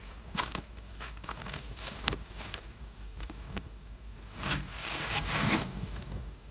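Footsteps with clothing and handling rustle: a string of soft scuffs and clicks, then a longer, louder rustling scrape about four and a half seconds in.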